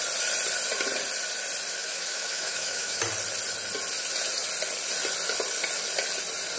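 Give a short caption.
Green peas, cashews and whole spices sizzling in hot ghee in an aluminium pressure cooker, a steady frying hiss, stirred with a wooden spatula that gives occasional light scrapes and taps against the pot.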